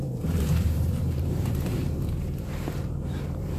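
Car engine running at low speed, heard from inside the cabin as a steady low hum while the car is steered.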